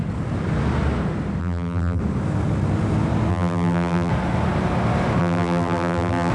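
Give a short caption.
A few light clicks.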